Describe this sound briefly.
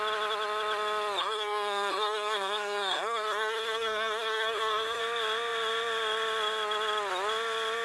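Wood-Mizer LT10 bandsaw mill running through a maple log.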